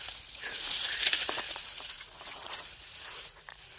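Grass and cover-crop leaves rustling and crackling close to the microphone as a hand and the phone push through the vegetation, loudest about a second in and then fading.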